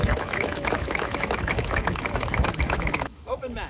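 A small crowd applauding with dense, even clapping, which cuts off abruptly a little over three seconds in. A man's voice speaks after that.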